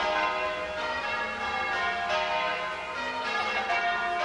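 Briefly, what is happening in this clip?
Church tower bells being change-rung: the bells strike one after another in steady, repeating rounds that run down the scale, without a break.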